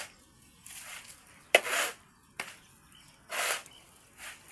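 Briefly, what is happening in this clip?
Steel shovel blades scraping across a concrete floor and digging into a pile of gravelly cement mix as it is turned by hand.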